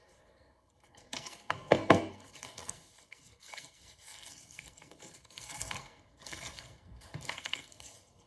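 Stiff construction paper rustling and crinkling as paper strips and paper flowers are handled, with one louder sharp knock about one and a half seconds in.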